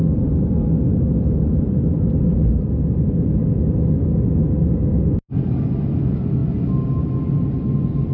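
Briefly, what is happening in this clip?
Jet airliner cabin noise: a steady low rumble of engines and rushing air.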